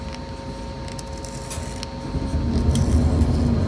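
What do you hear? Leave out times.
Möbius + Ruppert brass hand-held sharpener shaving a pastel pencil, turned slowly and carefully: faint scraping with small clicks as the blade cuts wood and core.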